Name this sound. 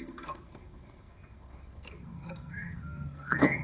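thrush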